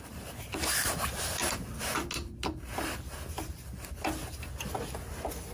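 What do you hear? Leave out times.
A screwdriver working a Phillips screw out of a snowblower carburetor's mounting: scattered metal clicks and scraping.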